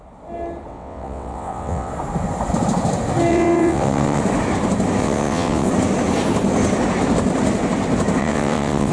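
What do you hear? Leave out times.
A Great Western Railway Hitachi Intercity Express Train passes through the station at speed. It gives a short horn note.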